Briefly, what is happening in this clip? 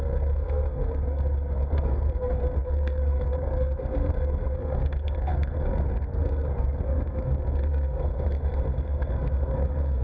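Wind rumbling steadily on an action camera's microphone during a bicycle ride, with a steady mid-pitched hum and scattered small clicks and rattles.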